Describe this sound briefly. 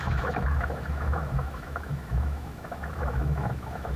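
Paddling a Caiman 100 sit-on-top kayak: double-bladed paddle strokes dipping into the sea, with water splashing and slapping against the hull as an irregular run of splashes and knocks.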